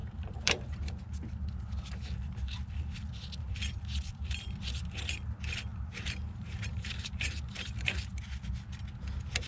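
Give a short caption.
Metal hand tools being handled.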